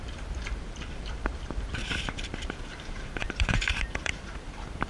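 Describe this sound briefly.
Puppy eating from its bowl.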